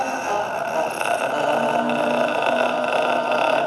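Voices holding long, steady droning tones together, the pitches shifting every second or so.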